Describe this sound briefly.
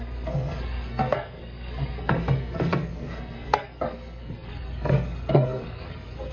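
Broccoli sautéing in olive oil in a frying pan, sizzling, while a utensil stirs it with irregular scrapes and clacks against the pan.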